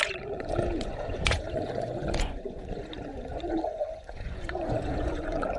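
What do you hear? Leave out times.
Muffled underwater sound of a swimming pool, heard from below the surface: a dull rumble and gurgle of moving water with a wavering, muffled hum and a few sharp knocks.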